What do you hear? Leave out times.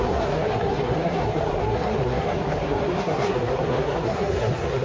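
Vintage R7A New York City subway car running on the track, heard from inside at the car's end: a steady, loud rumble and rattle of wheels and car body.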